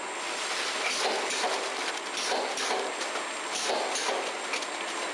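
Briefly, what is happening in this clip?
Model 140 cartoning machine and its infeed conveyor running.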